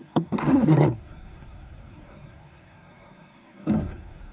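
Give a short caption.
Scattered knocks, thumps and rustles of handling in a plastic fishing kayak.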